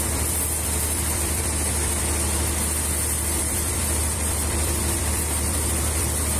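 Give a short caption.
A large band sawmill runs steadily as its blade saws through a massive trembesi (rain tree) log, giving an even low hum with a high hiss over it.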